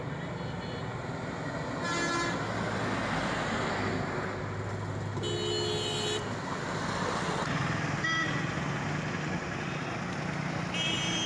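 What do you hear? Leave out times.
Busy road traffic: vehicle engines running steadily.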